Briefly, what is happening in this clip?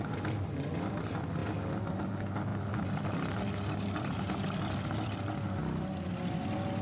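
Several minivan engines running and revving together, pitches rising and falling over a steady low engine drone, with occasional sharp knocks scattered through.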